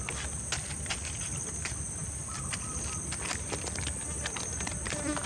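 Steady high-pitched insect drone, crickets or cicadas, with scattered light clicks and taps of handling every second or so.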